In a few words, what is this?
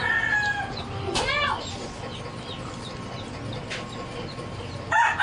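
rooster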